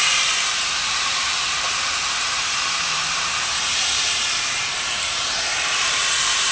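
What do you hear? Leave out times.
Power tool sanding a steel canopy frame.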